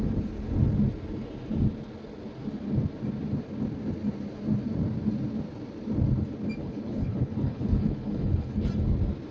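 Cabin noise of a Citroen C3 Aircross cruising at about 62 km/h in sixth gear, near 1500 rpm: a low, uneven rumble of road and engine noise from its 1.2-litre three-cylinder turbo-petrol engine and tyres.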